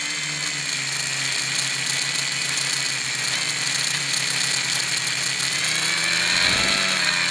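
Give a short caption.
Electric motors and propellers of a multirotor quadcopter buzzing steadily in flight, heard close from its onboard camera.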